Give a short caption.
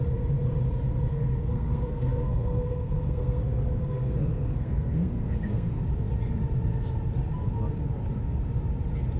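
Inside a moving Dubai Metro train car: a steady low rumble of the train running along the track, with a constant whine over it.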